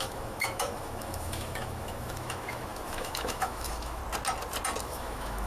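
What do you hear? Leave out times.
Scattered light clicks and taps of plastic parts and cable connectors being handled and pulled inside an Epson LQ-690 dot matrix printer.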